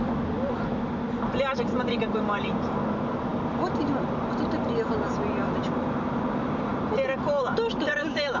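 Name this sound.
car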